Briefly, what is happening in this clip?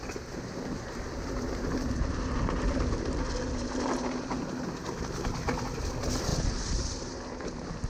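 A hardtail mountain bike riding fast down a dirt trail: wind rushing over the microphone and a constant rumble and rattle from the tyres and bike. Sharp knocks from bumps and landings come a few times.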